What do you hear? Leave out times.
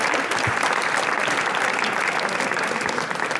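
Large audience applauding.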